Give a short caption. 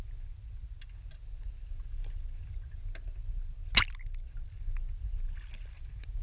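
Steady low wind rumble on the camera microphone, with light water sloshing and small splashes at the boat's side.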